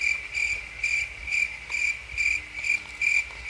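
High, insect-like chirping repeated about twice a second, as from a cricket. It cuts off suddenly at the end.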